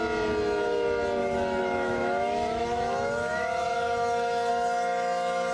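Outdoor tornado warning sirens sounding together in several tones, winding slowly down, rising again about two seconds in, then holding steady.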